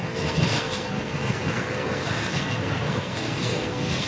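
Fat-tire electric bike riding on a dirt path under pedal assist: wind on the microphone and tyre rumble, with a faint steady whine from its 500 W motor.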